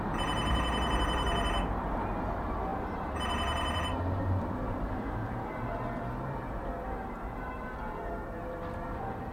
Telephone booth, Reading, UK - The sound of a telephone booth bell
Telephone booths have a sort of relic-like quality about them now that we all have mobile phones, and I found myself wondering how long it's been since this booth was either used to place or receive a call. You can hear the sounds of traffic on the road, the reflections from the bell-ringing practice further down the hill, and the mournful bleat of the unanswered phone as it rings away on its rocker.